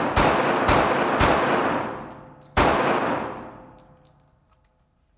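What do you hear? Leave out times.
Seven shots from a .45 ACP 1911 pistol firing 230-grain ball, six in quick succession and a seventh after a short pause, each with a long echoing tail.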